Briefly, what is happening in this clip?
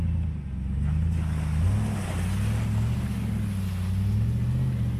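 Chevrolet 2500HD pickup truck's engine pulling the truck along a muddy dirt trail, its pitch rising and falling repeatedly as the throttle is worked.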